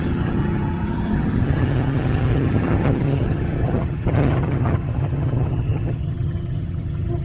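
Quad (ATV) engine running steadily while riding, its pitch rising a little in the first second or so, with a few sharp knocks about three seconds in and again around four to five seconds in.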